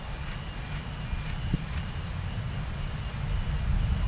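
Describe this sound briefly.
Heavy rain falling steadily.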